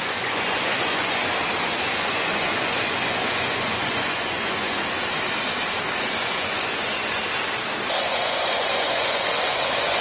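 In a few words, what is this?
freight train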